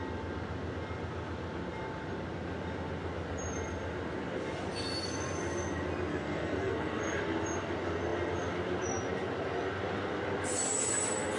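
Amtrak passenger coaches rolling slowly past, their steel wheels making a steady rumble on the rails. High-pitched squeals from the wheels come in about four and a half seconds in and again, louder, near the end.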